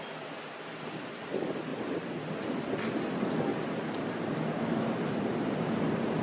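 Wind and rough sea: a steady rushing of wind on the microphone and waves surging against the ship's hull, growing a little louder about a second in, with a few faint knocks.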